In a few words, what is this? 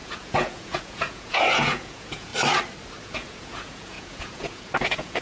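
utensil scraping bowl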